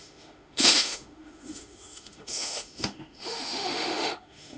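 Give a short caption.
Someone blowing up a balloon by mouth.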